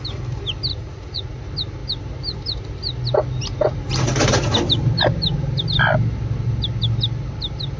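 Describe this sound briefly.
Red junglefowl hen clucking in short, separate clucks while her newly hatched chicks peep rapidly in thin, high cheeps.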